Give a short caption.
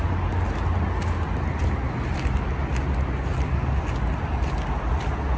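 Steady rumble of city traffic and site background, with light, regular crunching footsteps on a gritty path.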